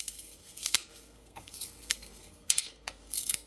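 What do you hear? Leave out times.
Fresh scallion stalks being torn by hand and dropped onto a parchment-lined baking tray: an irregular run of crisp snaps, crackles and paper rustles.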